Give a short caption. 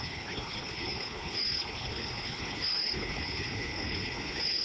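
Insect chorus.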